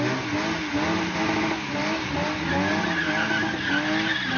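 Car engine revved up and down in quick repeated pulses while the tyres squeal, a steady high screech building from about halfway in: a burnout.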